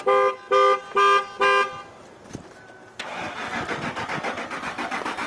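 A car horn honks in quick repeated blasts, about two and a half a second, as a car alarm pulses it, and stops about one and a half seconds in. About a second later the 2006 Lincoln LS's 3.9 litre V8 cranks on the starter with a steady pulsing churn and does not catch: still a no start.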